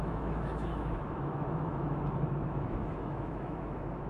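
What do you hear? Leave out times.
Steady road noise inside a moving car's cabin: tyres on asphalt and the engine's low hum at road speed.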